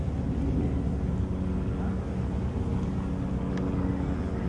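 A steady low engine drone running at an even pitch.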